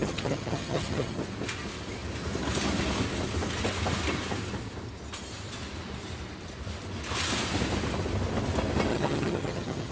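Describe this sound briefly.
Train running on rails.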